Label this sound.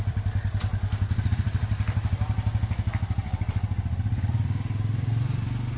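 small engine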